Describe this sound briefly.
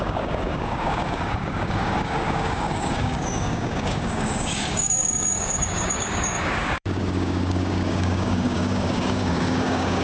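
Garbage trucks and other heavy trucks driving along a city street: engine and tyre noise, steady throughout.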